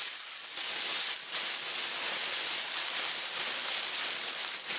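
Steady crinkling rustle of plastic air-pillow packing being pulled out of a cardboard box.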